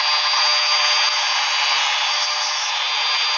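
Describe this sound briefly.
Benchtop oscillating edge belt sander running steadily, with a constant high whine, while the corners of a wooden board are sanded against the abrasive belt.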